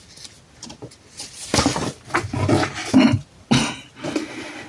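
A page of a paper picture book is turned by hand, making soft paper rustles and a flap from about one and a half seconds in. A short, soft cough comes a little after the three-second mark.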